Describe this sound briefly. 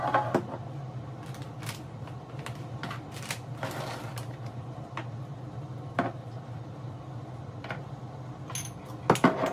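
Household items being set down and slid into place on a kitchen cabinet shelf: irregular knocks and clinks of plastic organiser boxes, glass jars and a tin, a few of them sharper, over a steady low hum.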